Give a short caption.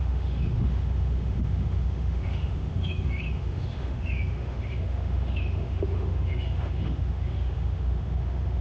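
Small songbirds chirping in short, repeated calls, over a steady low rumble.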